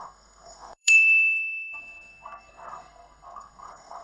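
A single high-pitched ding about a second in: one clear tone that rings out and fades over about a second.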